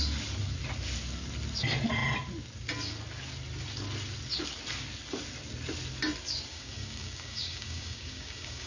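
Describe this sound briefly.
Ground pork and julienned carrots sizzling in a nonstick wok while a wooden spatula stirs and scrapes through them, with irregular clicks against the pan.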